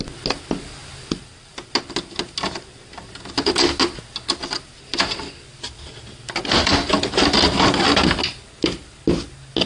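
Small plastic Schleich rider figure tapped and clattered along a plastic toy stable floor by hand: quick irregular clicks, a denser run of tapping about seven to eight seconds in, then a few single sharp clicks.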